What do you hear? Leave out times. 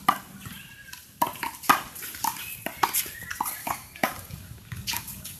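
Small rubber handball being slapped by hand against a concrete wall and bouncing on the court. It makes a string of sharp smacks at irregular intervals.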